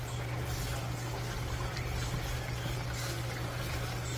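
Thick masala gravy bubbling and sputtering in a steel kadai over a gas flame as a wooden spatula stirs it, with a steady low hum underneath.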